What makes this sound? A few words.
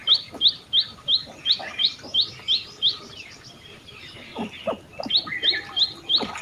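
bird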